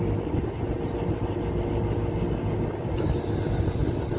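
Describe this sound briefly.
Toshiba split air conditioner's outdoor unit running steadily while it takes an R22 refill: a constant compressor and fan hum with a couple of held tones.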